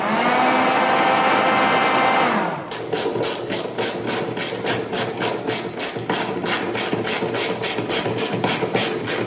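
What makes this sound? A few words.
cooling fan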